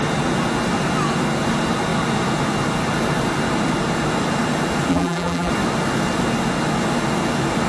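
Cessna 208 Caravan's PT6A turboprop engine and propeller running steadily, heard inside the cockpit: a dense even rushing drone with thin, steady whining tones high above it, as the plane rolls out on the runway.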